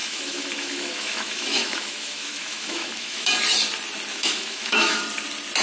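Ground spice paste with pandan leaves sizzling in an aluminium wok, being sautéed before the chicken goes in, while a long metal spatula stirs and scrapes through it. In the second half the spatula strikes the wok about four times with sharp, ringing metal clinks.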